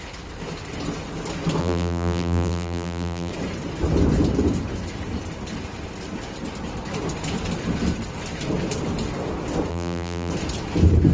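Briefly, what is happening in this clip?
Thunderstorm: rain falling steadily, with several low rolls of thunder.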